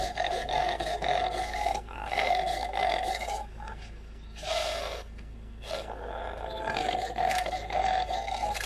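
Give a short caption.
Impala calling: a series of loud, hoarse calls with a clear pitch.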